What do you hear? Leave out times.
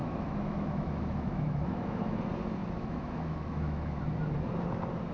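Truck engine running steadily on the move: a low, even drone over road noise.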